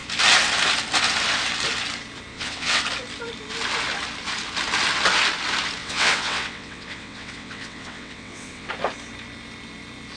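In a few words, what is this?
paper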